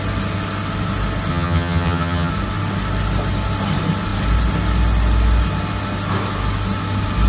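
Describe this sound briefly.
Pegas Gonda 510 Top Speed band saw running: a steady mechanical hum with a high hiss and an uneven low rumble.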